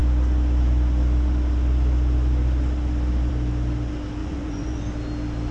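City street traffic: a low engine rumble with a steady hum, the rumble easing off about four seconds in.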